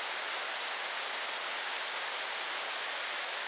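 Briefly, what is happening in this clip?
Waterfall cascading down a steep rock face: a loud, steady rush of water.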